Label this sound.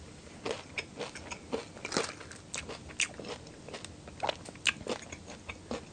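chewing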